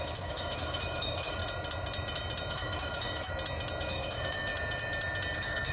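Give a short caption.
Two DFB-class diesel locomotives approaching under power, with a rapid regular pulsing throughout.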